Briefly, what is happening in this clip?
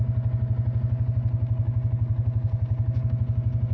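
Polaris Sportsman 550 EFI ATV's single-cylinder engine running steadily at low revs, a rapid, even pulse with no revving.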